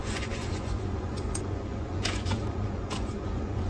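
Chopsticks tapping and paper crinkling as fried pieces are set onto a paper-lined plate: a few sharp light clicks, spread out, over a low steady hum.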